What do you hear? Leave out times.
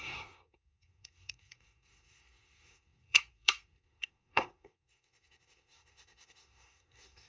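Makeup containers and tools being handled on a tabletop: scattered sharp clicks and taps of plastic lids and compacts, with short stretches of rubbing and scraping between quiet gaps.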